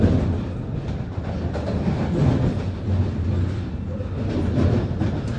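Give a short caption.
1996 Tube stock train accelerating, heard from inside the car: its Alstom GTO inverters and traction motors give a deep, wavering set of rising tones at low speed. These give way to the rumble and rattle of wheels on rail, with many sharp crackles that the uploader puts down to electrical arcing on the track, which makes the acceleration pause.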